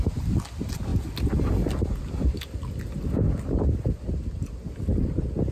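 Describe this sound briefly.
Wind buffeting the microphone in uneven gusts, with close-up chewing and mouth sounds from eating fries.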